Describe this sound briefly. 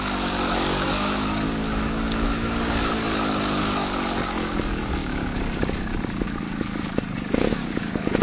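Trials motorcycle engine running close by.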